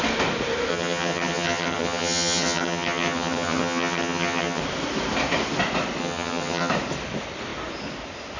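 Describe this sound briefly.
Tokyo Metro Yurakucho Line electric train departing: its traction motors give several whining tones that rise in pitch as it picks up speed, while the wheels clack over the rail joints.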